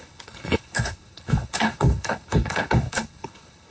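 A clear acrylic stamp block with a word stamp mounted on it, tapped again and again onto an ink pad to ink the stamp: a quick run of light taps, about eight in two seconds.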